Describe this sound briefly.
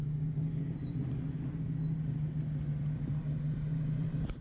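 An engine running steadily with a low hum over rumble.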